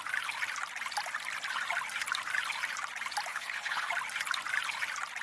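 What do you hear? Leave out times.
Gentle flowing water trickling and splashing lightly, a steady, unchanging flow.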